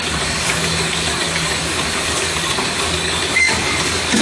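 Pneumatic piston filling and screw capping machine for oil bottles running with a steady hum, then two sharp mechanical knocks near the end, a little under a second apart.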